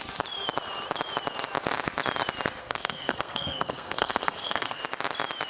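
Fireworks crackling: a dense run of rapid, irregular pops, with a short high falling whistle repeating about every three-quarters of a second.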